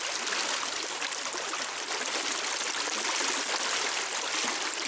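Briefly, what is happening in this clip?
Flowing river water running steadily.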